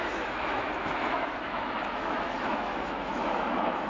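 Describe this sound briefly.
Steady jet noise from a formation of Alpha Jet twin-engine trainer jets flying overhead, mixed with voices.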